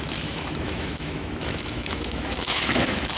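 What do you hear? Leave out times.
Clear cellophane flower wrapping crinkling and rustling.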